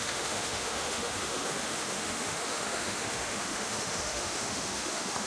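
Small waterfall running in thin streams down a rock face and splashing into a pool: a steady, even rush of falling water.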